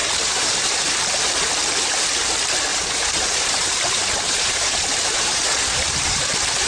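Water running steadily, like a small stream or fountain.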